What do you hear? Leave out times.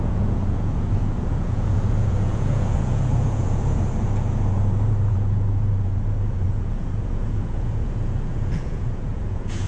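Steady low rumble of a car idling at a stoplight amid street traffic.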